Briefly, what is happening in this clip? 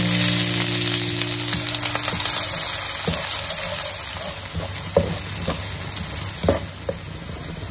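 Chopped onions dropped into hot oil sizzling loudly.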